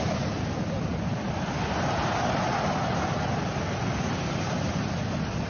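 Surf breaking and washing up the shore, with wind buffeting the microphone: a steady rush of noise without a break.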